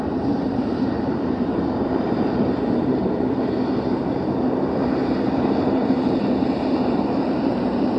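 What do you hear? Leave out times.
De Havilland Dash 7's four Pratt & Whitney PT6A-50 turboprops running at taxi power: a steady propeller drone with a high turbine whine.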